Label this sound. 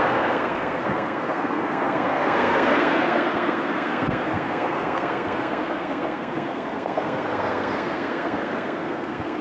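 passing car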